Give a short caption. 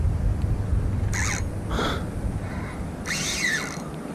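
Wind rumbling on the microphone and fading away.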